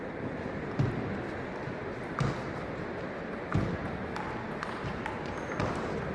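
Celluloid table tennis ball clicking off bats and table during a rally over steady hall noise. There are three sharp hits well over a second apart, then quicker, lighter clicks in the second half.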